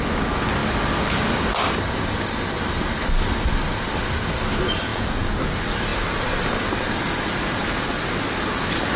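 Steady background noise of a car repair shop, with one sharp click about one and a half seconds in and a couple of duller knocks a second and a half later.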